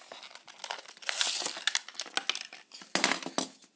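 Plastic blister packaging and its cardboard backing crinkling and clicking as a diecast car is pulled out. Irregular handling noise, with a long burst of crinkling about a second in and another near the end.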